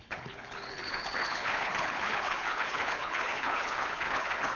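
Audience applauding, swelling over the first second and then holding steady, with a brief high whistle-like tone about a second in.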